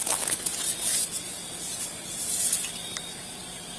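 Rustling and scraping right against a police body camera's microphone: a scratchy hiss lasting about a second at the start and a shorter burst a little past the two-second mark, over a steady low hum.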